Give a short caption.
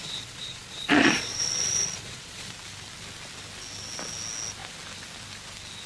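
High-pitched chirping of night insects, a pulsed call and a steadier trill that come and go.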